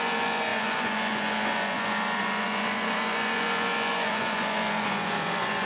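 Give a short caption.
Sport motorcycle engine heard from on board at riding speed, its revs rising and falling through the bends, over steady wind rush.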